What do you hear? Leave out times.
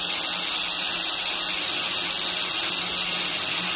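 Bicycle freewheel ratcheting steadily while coasting, mixed with road and wind noise.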